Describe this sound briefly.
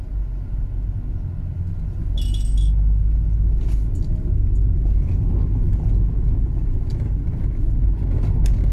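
Low rumble of a car's engine and tyre noise heard from inside the cabin.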